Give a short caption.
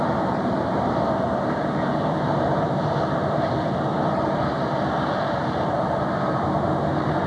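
Several diesel-electric locomotives pulling a loaded coal train run past close by, a steady engine drone with a few constant low tones over a noisy haze.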